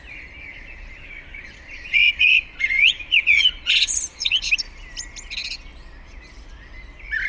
Brno, Lužánky - park ambience
04:30 Brno, Lužánky
(remote microphone: AOM5024/ IQAudio/ RasPi2)
Jihomoravský kraj, Jihovýchod, Česko